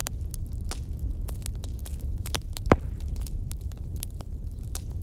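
Recorded wood fire crackling: irregular small pops and snaps over a low steady rumble, with one sharper, louder pop about three seconds in.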